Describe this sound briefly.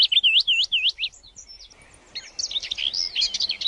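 Rushing water splashing over rocks.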